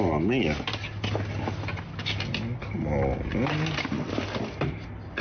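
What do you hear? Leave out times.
Scattered metal clinks and taps of a hand tool and lug nuts being handled at a car wheel.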